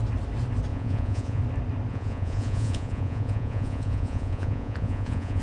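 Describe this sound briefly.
Leather shift boot being worked onto its plastic trim frame by hand: scattered rustling and small plastic clicks, over a steady low hum.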